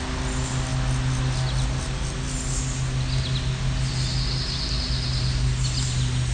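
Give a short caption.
Low, steady drone of a Boeing 777 jet airliner passing high overhead while descending. Insects chirp over it.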